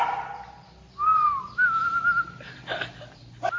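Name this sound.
dog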